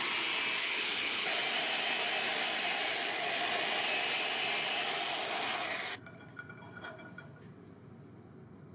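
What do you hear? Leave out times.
A steady hum with a few knocks.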